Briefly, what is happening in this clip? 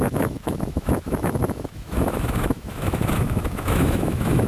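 Gusty wind blowing across the camera's microphone.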